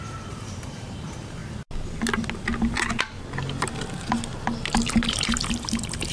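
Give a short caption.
Water pouring and trickling in a large cooking pot, with small clicks and knocks.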